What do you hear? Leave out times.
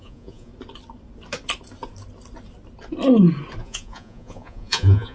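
Close-up mouth sounds of people eating semolina fufu and egusi soup by hand: chewing with irregular wet clicks and lip smacks, a few louder smacks standing out.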